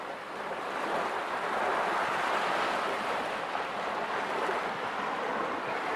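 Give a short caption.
Sea waves washing against a stone shore.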